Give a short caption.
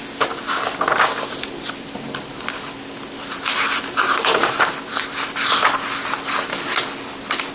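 Magazine pages being turned by hand.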